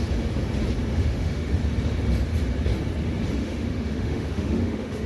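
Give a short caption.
Trenitalia Intercity Notte passenger coaches rolling past on the near track: a steady rumble of wheels on rail.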